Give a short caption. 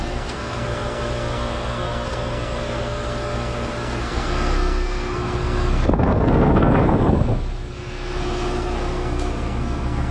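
2011 Bryant Evolution heat pump outdoor units running, the compressor and condenser fan giving a steady hum of several tones.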